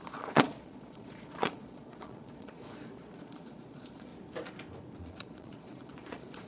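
Pages of a Bible being turned by hand: a few soft rustles and light taps in a quiet room. The two clearest come about a second apart, shortly after the start.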